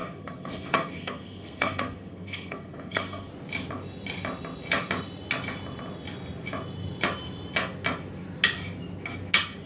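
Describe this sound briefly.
Kitchen knife chopping green chilies and garlic on a round wooden chopping board.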